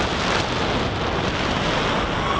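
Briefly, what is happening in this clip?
Steel roller coaster train running at speed along its track, a steady rumbling rush with loud wind buffeting the microphone.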